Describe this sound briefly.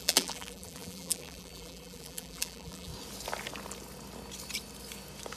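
A whole chicken boiling in a large aluminium stockpot: steady bubbling of the broth.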